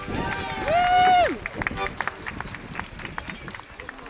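A loud shouted whoop from a voice, rising, held for about half a second, then dropping away, as the Morris tune ends. It is followed by scattered sharp clicks over the noise of a street crowd.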